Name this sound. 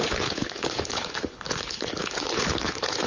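plastic bag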